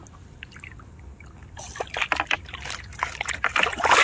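Water splashing and sloshing as a hooked carp is scooped into a landing net: quiet for about two seconds, then a run of irregular sharp splashes, the loudest near the end.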